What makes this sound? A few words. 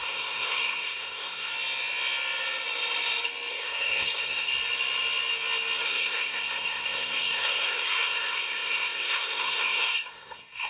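circular saw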